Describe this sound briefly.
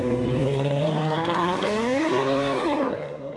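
Ford Mustangs, one of them a Shelby GT500, accelerating hard past the camera one after another. There are four loud runs, each a rising engine note; the longer runs drop in pitch at gear changes.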